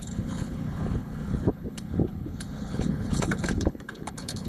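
Knocks, clicks and rattles of fishing gear being handled on a boat floor, over a steady low rumble.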